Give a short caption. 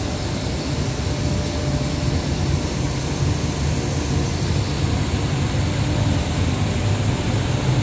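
PURUI single-screw plastic recycling granulating line running, giving a steady machine drone with a constant low hum.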